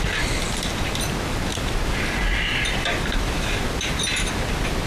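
Scattered light clicks and small metallic rattles of battery charger cables and clamps being handled and clipped onto the tractor battery's terminals.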